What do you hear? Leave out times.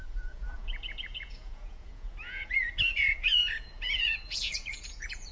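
Songbird singing.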